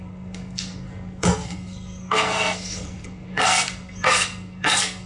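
Kitchen knife scraping chopped vegetables off a wooden chopping board into an oven dish: about five short scrapes and knocks, the second one longer, about two seconds in.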